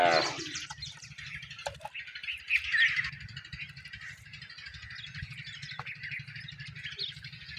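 Caged ringneck parakeets chirping and chattering, with short high chirps scattered throughout. A loud drawn-out call ends about half a second in.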